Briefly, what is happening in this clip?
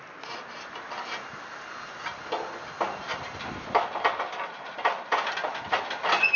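Steel axle tubes being handled and fitted together: bursts of sharp metal clinks and knocks.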